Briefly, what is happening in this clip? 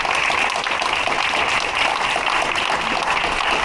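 Crowd applauding, many hands clapping in a steady dense patter.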